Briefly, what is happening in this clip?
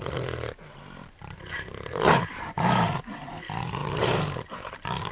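Jaguar roaring.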